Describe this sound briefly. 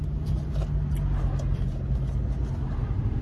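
Car cabin noise while driving: a steady low rumble of the engine and tyres heard from inside the car.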